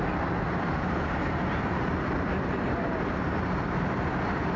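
Loud, steady rushing noise with a low hum underneath from a vehicle in motion, unchanging throughout.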